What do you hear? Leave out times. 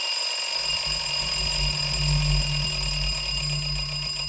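Twin-bell wind-up alarm clock ringing steadily.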